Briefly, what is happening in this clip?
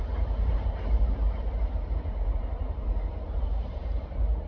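Class 67 diesel locomotives, with their two-stroke V12 engines, and tank wagons of a railhead treatment train running as the train draws away.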